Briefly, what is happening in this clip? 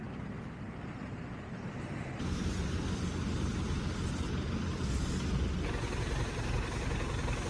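Heavy diesel engines of a mobile crane and trucks running steadily, with a strong low hum.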